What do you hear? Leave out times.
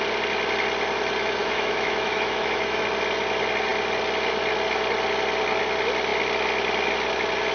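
Crane truck's engine running steadily at idle while it holds the load.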